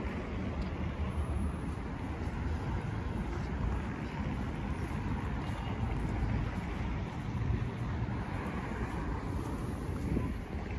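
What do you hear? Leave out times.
City street ambience: a steady hum of road traffic, with wind buffeting the microphone in an uneven low rumble.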